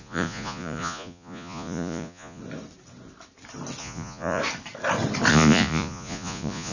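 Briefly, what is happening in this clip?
Two 11-week-old puppies play-fighting over a rubber toy, growling in play in irregular bursts, with short scuffling and knocking noises as they wrestle on the floor.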